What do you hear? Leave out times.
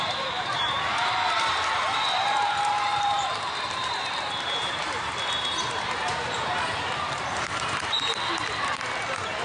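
Busy hall of a multi-court volleyball tournament: overlapping chatter and shouts from players and spectators, volleyballs being struck and bouncing with sharp smacks, and sneakers squeaking on the court floor.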